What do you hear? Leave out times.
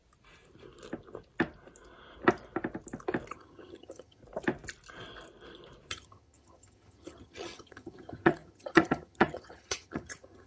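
Close-miked chewing and eating sounds: a person eating pounded yam and spinach sauce by hand, with irregular mouth clicks and smacks.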